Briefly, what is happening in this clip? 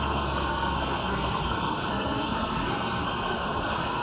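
Steady jet airliner noise on the apron, a constant roar with no pauses.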